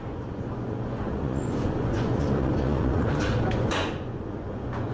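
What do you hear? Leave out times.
Steady low hum with a few short knocks.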